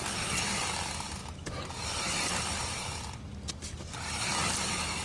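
Front wheel of a 2003 Pontiac Grand Am GT turned by hand in neutral, three pushes about two seconds apart. Each push brings a swelling rubbing, grinding noise from the hub and axle that then fades. The owner wonders whether it is the axle boot stretching, while he hunts for a bad wheel bearing.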